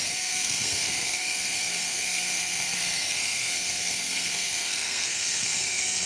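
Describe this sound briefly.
Multi-blade wet stone-cutting saw of a mosaic cutting machine running steadily with a high whine and water hiss.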